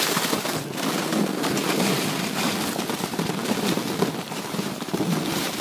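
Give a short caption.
Homemade plastic pulk sled dragged through deep snow: a continuous crunching, hissing scrape, mixed with footsteps crunching in the snow. It starts suddenly and runs on without a break.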